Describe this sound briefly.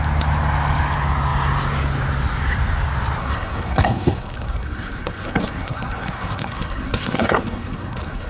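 Cardboard-and-wood scrap fire crackling and popping.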